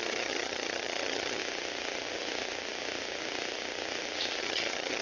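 Steady whir of an electric motor blowing air, with a short click about five seconds in.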